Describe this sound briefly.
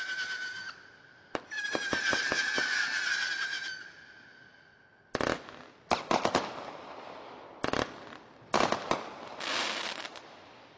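Super Good 60-shot consumer firework cake firing its shots: groups of sharp bangs and pops.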